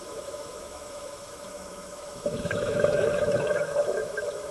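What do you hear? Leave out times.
Scuba diver breathing underwater through a regulator.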